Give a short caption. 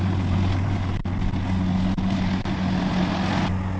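Combine harvester engine running, a steady low drone.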